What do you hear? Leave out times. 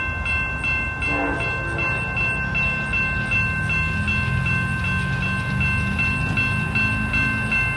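Grade-crossing warning bell ringing at an even rapid pace while the diesel freight's low rumble grows as it approaches.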